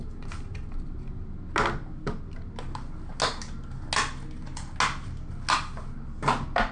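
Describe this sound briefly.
Trading cards and their tin being handled by hand.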